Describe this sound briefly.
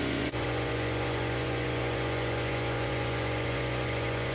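Portable band sawmill's gasoline engine running under load as the band blade cuts a frozen red oak log, with steady noise from the cut over the engine.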